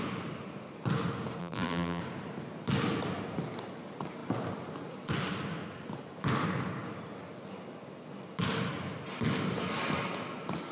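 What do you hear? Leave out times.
A basketball bouncing repeatedly on a gym floor.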